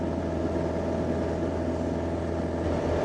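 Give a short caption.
Single-engine light aircraft's piston engine and propeller heard from inside the cockpit. It runs at low taxiing power.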